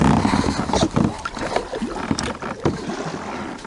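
Kayak being paddled from the seat: paddle strokes and water splashes, with irregular knocks and clatter against the plastic hull. Loudest in the first second or so, then sparser and fainter.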